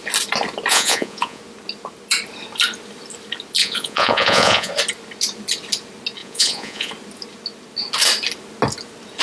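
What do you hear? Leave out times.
Close-miked chewing and wet mouth sounds of eating seafood boil in sauce: a run of sharp clicks and crackles.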